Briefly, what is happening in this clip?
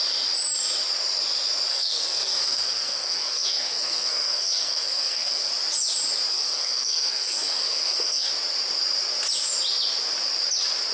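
Steady, high-pitched drone of insects.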